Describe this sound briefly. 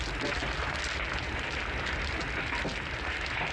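Outdoor background noise: a steady low rumble under a hiss, scattered with small crackles and ticks.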